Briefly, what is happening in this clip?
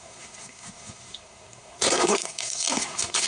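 Packaging being opened by hand.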